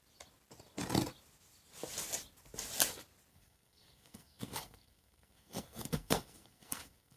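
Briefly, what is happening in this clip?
Folding pocketknife cutting through packing tape on a cardboard box, in irregular short scratchy strokes, with a few longer ripping sounds as the tape and cardboard are torn open.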